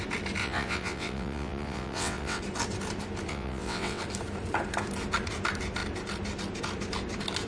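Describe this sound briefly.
Scissors cutting a temporary tattoo's paper sheet: a steady run of small snips and paper scraping, with a few sharper clicks of the blades.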